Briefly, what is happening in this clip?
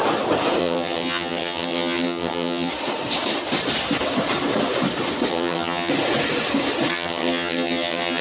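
Sagardari Express passenger train running along the track at about 60–70 km/h, heard from aboard: a steady rumble with frequent sharp clicks of the wheels over rail joints.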